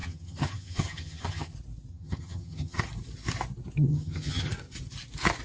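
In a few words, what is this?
trading cards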